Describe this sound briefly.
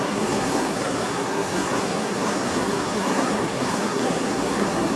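Bow wave of a Hurtigruten coastal ship's steel hull, a steady rushing and splashing of water as the bow cuts through the sea.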